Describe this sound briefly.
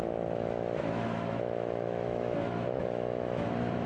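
Motorcycle engine running under way, a steady note that breaks and shifts in pitch several times, over a steady hiss of wind and road noise.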